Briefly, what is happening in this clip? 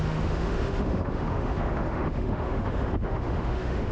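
Car driving: a steady low rumble of road and wind noise.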